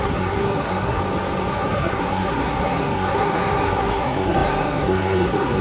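Twin Suzuki outboard motors running steadily at high revs, about 5,700 rpm in forward gear, with the boat running fast, over a steady rush of wind and water.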